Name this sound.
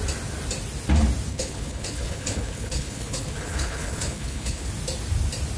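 ticking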